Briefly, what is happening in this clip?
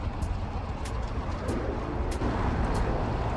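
Wind rushing over the microphone of a camera on a moving bicycle, mixed with the noise of cars on the road alongside.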